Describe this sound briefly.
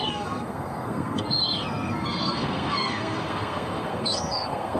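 A flock of gulls calling, many short, high cries that bend in pitch and overlap, over a steady background rush.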